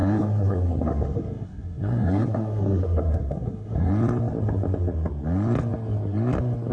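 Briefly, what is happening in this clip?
Audi TT Mk3 revved repeatedly while parked, through a T1 valved cat-back exhaust with its valves open. There are about six quick blips, each rising and falling back, the first held longest, with pops and crackles from the exhaust as the revs drop.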